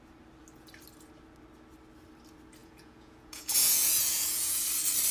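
PAM canola-oil aerosol cooking spray hissing into a metal bundt pan in one steady spray about three seconds long, starting about three and a half seconds in, after a quiet stretch.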